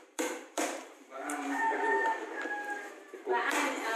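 A metal rod knocking against the rim of a plastic paint-bucket lid to pry it open: three sharp knocks, the loudest near the end.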